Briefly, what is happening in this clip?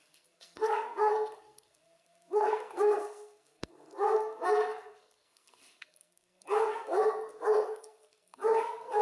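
Puppy barking in quick runs of two or three short barks, five runs in all.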